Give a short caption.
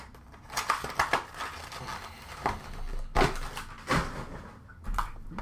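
Trading-card packaging and plastic card holders handled and opened by hand: irregular crinkling, tearing and light clicks, in short bursts several times.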